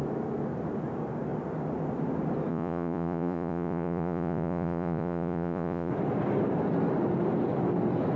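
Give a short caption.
Onboard audio of a NASCAR Craftsman Truck Series race truck's V8 engine running, its note rising and falling slowly as the truck is driven through the corners.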